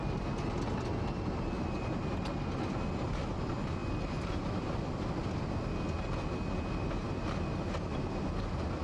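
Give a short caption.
Boeing 737-400 cockpit noise on the landing rollout: a steady rumble of the wheels on the runway and the CFM56 engines.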